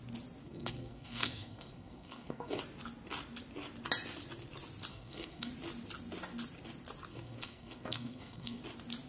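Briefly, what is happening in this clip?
A person chewing a mouthful of rice and curry close to the microphone.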